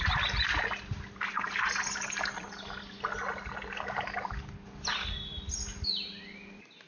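A thin stream of water trickling and splashing from a miniature hand pump's spout into a small plastic pond, with birds chirping now and then. The sound drops away shortly before the end.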